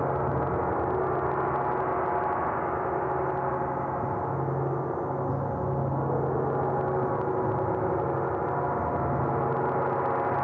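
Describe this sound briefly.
A 45-inch hammered gong made by RM Shelledy, played continuously with a soft round-headed mallet.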